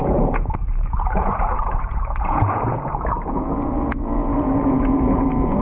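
Muffled underwater sound from a camera submerged beneath a boat's hull: a continuous low rumble of water with steady droning tones, which grow stronger about halfway through.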